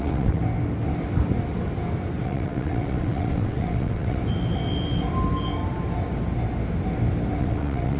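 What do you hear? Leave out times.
Steady low hum and rumble of a JR East 205 series 1100 subseries electric train car standing at a station with its doors open, its onboard equipment running.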